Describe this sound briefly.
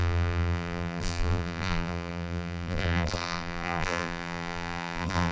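Metal doorknob turning and a wooden door's latch clicking as the door is opened: a string of sharp clicks and knocks.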